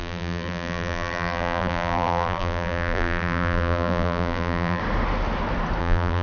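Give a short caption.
Road traffic heard from a moving bicycle over a steady low rumble of wind and riding noise.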